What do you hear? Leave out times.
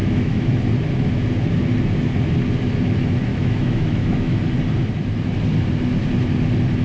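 John Deere S780 combine running steadily under load while harvesting corn, heard inside the cab: an even, loud low drone of engine and machinery.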